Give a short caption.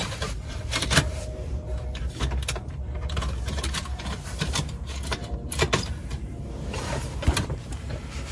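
Irregular clicks, taps and rattles of plastic console trim and metal shifter parts being handled and worked into place in a 2001 Nissan Maxima's centre console.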